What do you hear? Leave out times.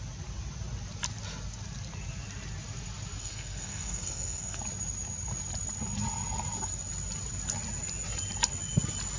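Outdoor ambience: a steady high-pitched insect drone over a low rumble, with a few faint sharp clicks.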